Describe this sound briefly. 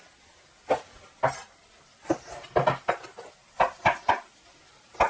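Chef's knife chopping zucchini on a bamboo cutting board: sharp knocks of the blade hitting the wood, in short runs of two or three strokes with brief pauses between.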